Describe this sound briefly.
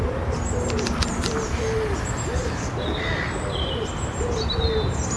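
A pigeon cooing, a steady run of short, low calls, with small birds chirping high above it over a low background rumble.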